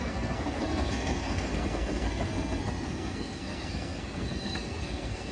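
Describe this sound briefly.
Freight cars of a mixed manifest train, covered hoppers and centerbeam flatcars among them, rolling past at speed: a steady noise of steel wheels on the rails.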